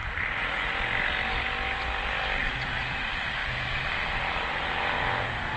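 City street traffic noise as a two-car Tatra T3 tram rolls along its street track toward and past the listener, while a small van drives past close by. A faint whine wavers through the middle.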